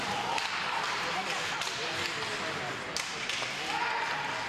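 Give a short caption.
Ice hockey play in an indoor rink: skate blades scraping and hissing on the ice, with several sharp cracks of sticks and puck against the ice and boards.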